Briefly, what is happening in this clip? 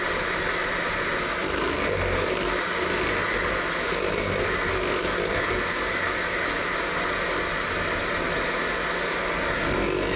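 Electric hand mixer running steadily, its beaters whisking batter in a stainless steel bowl.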